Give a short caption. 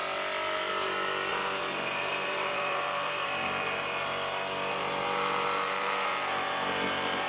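Makita XVJ01Z 18V brushless barrel-grip jigsaw cutting through plywood: a steady, continuous motor whine with the blade sawing.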